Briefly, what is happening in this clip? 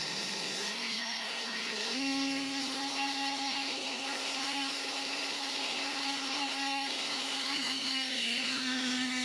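Electric power saw cutting wooden baseboard.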